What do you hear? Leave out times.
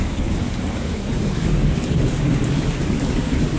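Heavy monsoon rain pouring steadily onto the ground.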